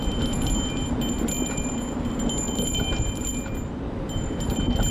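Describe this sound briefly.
Mountain bike rolling along a dirt trail: rumble from the tyres and wind on the microphone, with scattered clicks and rattles.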